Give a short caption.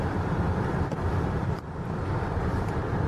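Steady low rumble of a car's engine and cabin, heard from inside the car as it creeps forward at low speed.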